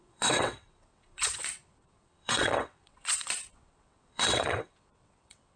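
A mini metal 1911-style gel blaster being fired: three sharp shots about two seconds apart, each with a short ringing tail. A quick double clack falls between each pair of shots.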